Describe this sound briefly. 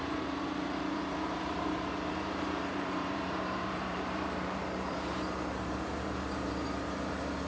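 Diesel engines of a Jordan ballast spreader and the locomotive pushing it, running steadily as the work train plows along the track and approaches. The sound grows steadily louder.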